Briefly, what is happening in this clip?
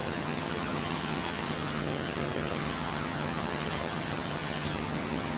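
Small mountain stream rushing over rocks close by, a steady rush of water.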